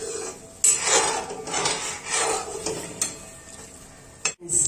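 A steel ladle knocks sharply against a metal kadai, then scrapes around the pan stirring the thin sugar syrup as it cooks down. There is a lighter tap about three seconds in and another near the end.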